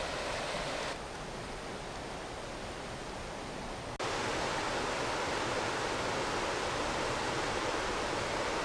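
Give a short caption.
Fast river rapids rushing over rocks in a steady rush of white water.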